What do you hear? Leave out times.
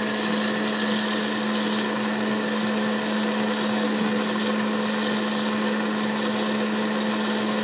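CNC router spindle running steadily at high speed as its endmill mills a pocket in a foam block: a constant whine with a strong low hum under a hiss of cutting.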